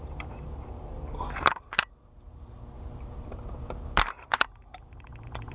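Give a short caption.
Hand tools working on a DT466 diesel's injector.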